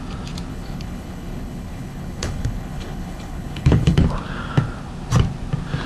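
Small clicks and rustles of a strap with a plastic buckle end being handled and threaded through a cord loop, with a louder cluster of clicks about three and a half seconds in.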